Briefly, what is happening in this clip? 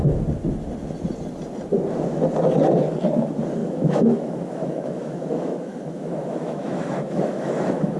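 Cat litter being scooped and sifted in a litter box: gritty scraping and rustling, with sleeve fabric rubbing against the body-worn camera's microphone.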